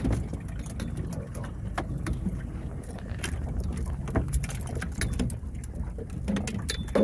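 A boat's motor running steadily low underneath, with scattered knocks, clicks and clatter as a landing net holding a freshly caught coho salmon is handled; a sharp knock stands out near the end.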